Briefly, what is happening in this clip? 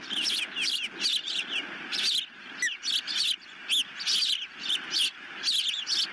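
Ospreys calling at the nest.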